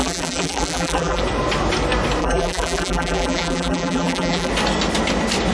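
Typing on a computer keyboard: a quick run of key clicks in the first second, then scattered key presses.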